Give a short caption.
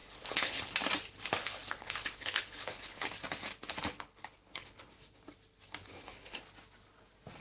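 Clear plastic packaging of a replacement washing-machine heater element being crinkled and pulled open by gloved hands.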